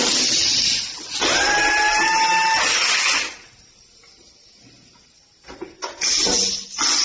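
WPM A19 handheld pneumatic combination steel strapping tool working a steel strap: its air motor runs with a loud hiss and a sinking whine that ends about half a second in, then runs again with a steady whine for about two seconds. After a pause come a few clicks and two short blasts of air as the tool seals and cuts the strap.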